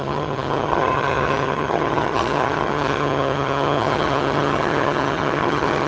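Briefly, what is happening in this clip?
Prague metro line C train pulling away from a station and picking up speed into the tunnel, heard from inside the car: steady wheel and track rumble with a motor whine that rises slowly in pitch.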